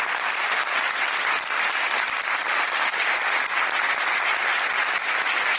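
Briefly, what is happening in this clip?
Stadium crowd of football supporters applauding: dense, continuous clapping from many hands that holds steady throughout.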